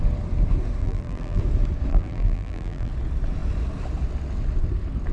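Rumbling wind and road noise on the microphone of a moving bike, a steady low rumble that swells and dips with no clear engine note.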